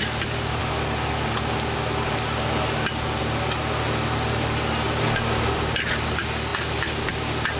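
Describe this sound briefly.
Noodles sizzling in a large iron wok while a metal spatula scrapes and knocks against the pan, over a steady low rumble.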